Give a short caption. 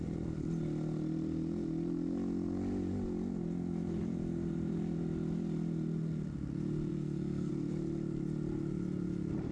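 Kawasaki KLX140G's single-cylinder four-stroke engine running under way on a dirt trail, its pitch rising and falling over and over as the throttle opens and closes.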